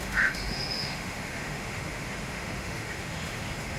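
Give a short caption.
Ducks quacking.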